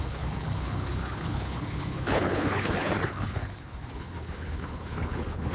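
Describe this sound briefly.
Motorcycle engine running steadily while riding along, under a constant rush of wind noise.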